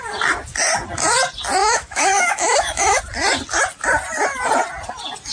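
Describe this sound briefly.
Pit bull-type puppies whimpering and yelping, many short high cries one after another and overlapping.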